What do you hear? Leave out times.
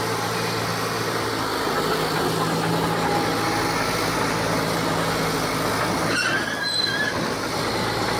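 John Deere 450G LGP crawler dozer's diesel engine running steadily as the machine travels and turns.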